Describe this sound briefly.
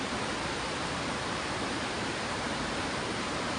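Twin Falls, a waterfall of two streams cascading down rock ledges, rushing steadily in an even, unchanging roar of falling water.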